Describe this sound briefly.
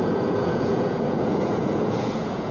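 JR West commuter electric train running along the station platform: wheels rumbling on the rails and the traction motors whining, the whine rising in pitch.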